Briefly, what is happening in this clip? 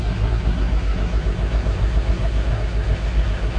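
Loud, steady low hum of a running engine or machine, with a fast, even pulse and fixed tones that do not change in pitch.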